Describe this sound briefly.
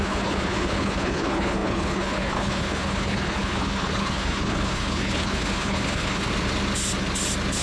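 The Mazda AZ-Wagon's (MJ22S) small three-cylinder engine idles steadily with the air conditioning running while its refrigerant is being charged.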